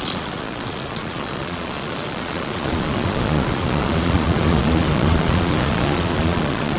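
Ocean surf washing through the rocks: a steady rush that swells a little louder from about three seconds in.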